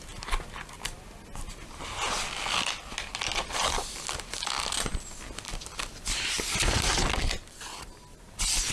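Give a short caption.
Paper rustling and crinkling as the pages of an old spiral-bound notebook are handled and turned.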